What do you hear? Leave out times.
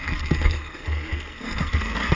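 Dirt bike engine running and revving as the bike is ridden over a rough, muddy forest trail. Steady low wind buffeting on the camera microphone, with frequent knocks and clatter from the bumps.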